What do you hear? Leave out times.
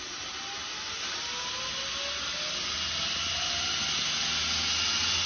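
Electric belt grinder switched on with a click and running, a loud steady rushing noise with a few steady whines. After a sudden cut comes a steady hissing, rushing noise that slowly grows louder, with faint whines rising in pitch.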